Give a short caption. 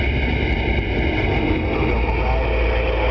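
CB radio receiver tuned to channel 19 (27.185 MHz) putting out loud, steady static with a low hum and a weak, garbled signal underneath.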